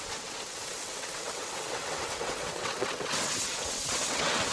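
Loose grain pouring from sacks onto a heap in a steady hiss, then hands rustling and scooping through the grain pile near the end.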